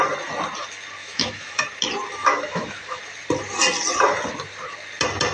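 Slotted metal spoon stirring potatoes and spinach in a metal pot, scraping and knocking irregularly against the pot's sides over the sizzle of the frying.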